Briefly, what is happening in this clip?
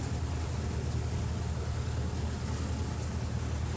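Speedboat engine running steadily at cruising speed, a loud low drone, with water rushing past the hull and wind on the microphone.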